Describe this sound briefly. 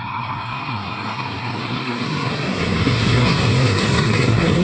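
Jet airliner flying overhead.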